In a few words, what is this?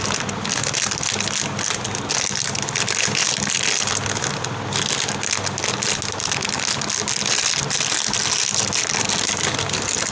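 candy wrapper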